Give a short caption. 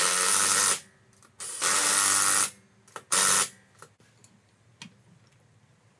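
Power tool run in three short bursts.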